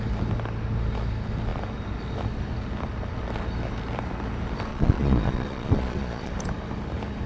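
A horse walking on a dirt path, its hooves landing in soft, even knocks about every half second, over wind on the microphone and a steady low engine hum. A louder bump comes about five seconds in.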